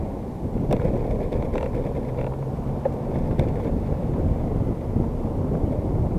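Wind buffeting the microphone and the steady rumble of a bicycle riding over pavement, with a few light clicks and rattles from the handlebar.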